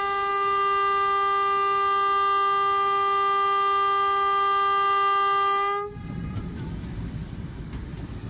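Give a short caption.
Locomotive horn sounding three long steady blasts, the last one shorter, with the train's running rumble between them; the horn is warning cattle off the track ahead.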